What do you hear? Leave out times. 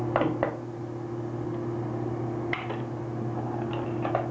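Scattered small clicks and taps as a cap is pressed and fitted onto a shower bar's wall mount.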